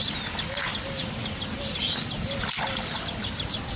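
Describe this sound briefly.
Rural pondside ambience.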